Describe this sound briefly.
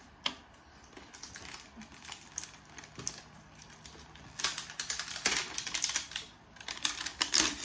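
Clear plastic packaging crinkling and crackling as it is handled and opened, an irregular run of sharp clicks.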